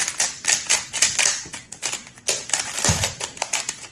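Rapid, irregular plastic clicking and clacking of a MoYu RS3M 3x3 speed cube being turned by hand, its layers set on very tight factory tensions. A soft low thump comes about three seconds in.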